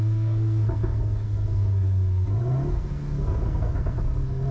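Volkswagen Golf 7 R's turbocharged four-cylinder engine and exhaust heard from inside the cabin: a steady drone for a couple of seconds, then the car accelerates and the revs climb, with a brief dip near the middle.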